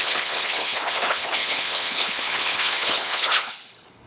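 Compressed air from a shop air hose's blow gun, blasting in a loud hiss as it blows off a chainsaw, then cutting off about three and a half seconds in.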